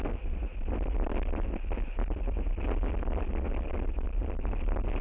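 Strong wind buffeting the microphone: a loud, steady low rumble with a rushing hiss that rises and falls with the gusts.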